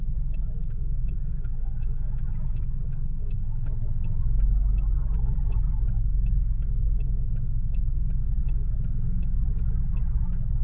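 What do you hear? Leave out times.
Steady engine and road rumble inside a car's cabin, easing to a lower idle rumble as the car comes to a stop, with a turn-signal indicator ticking steadily and evenly throughout.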